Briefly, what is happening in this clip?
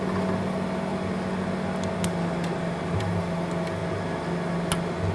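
Stepper motors of a home-built 3D printer whining in short moves that start and stop, over a steady hum, with two sharp clicks. This is the printer stepping between probe points during its auto bed-levelling run.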